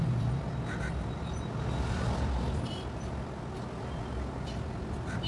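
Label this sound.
background rumble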